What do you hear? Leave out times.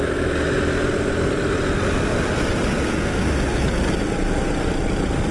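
Go-kart engines at racing speed, heard from on board. The pitch rises and falls over and over as the karts accelerate and slow for the corners.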